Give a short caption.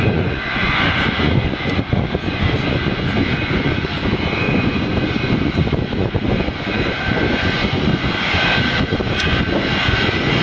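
Two English Electric Lightning jets taxiing, their Rolls-Royce Avon turbojets running with a steady jet rumble and high whistling whine.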